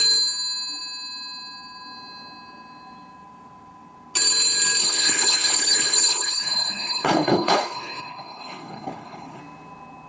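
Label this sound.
telephone bell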